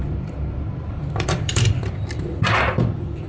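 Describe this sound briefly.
Hard plastic toy parts being handled and shifted on a work mat: light clicks and rustles.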